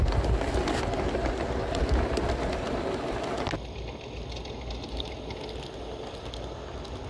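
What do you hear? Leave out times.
G-scale model train rolling along garden track, its wheels clattering with scattered clicks, heard up close from a flatcar.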